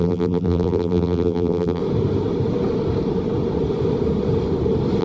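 Water rushing and churning down the stepped concrete rapids of a Hopkins river rapids ride, a steady, deep rush with no breaks.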